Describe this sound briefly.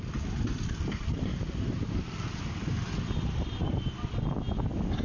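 Wind buffeting the microphone and a Hero Pleasure scooter's motor running while riding on it through traffic.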